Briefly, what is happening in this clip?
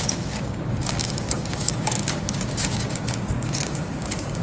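Plastic model-kit sprues and packaging being handled: scattered light clicks, taps and crinkling under a steady low hum.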